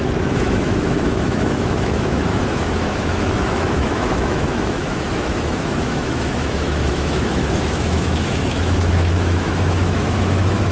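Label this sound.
rain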